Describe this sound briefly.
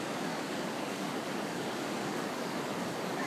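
A steady rushing noise with no rhythm, of the kind that running water or wind makes, with faint brief voice sounds in it.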